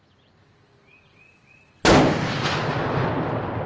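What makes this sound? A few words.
rifle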